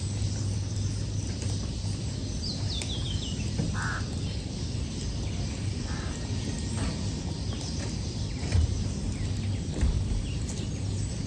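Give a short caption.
Birds calling outdoors in short, harsh repeated calls: a few early on.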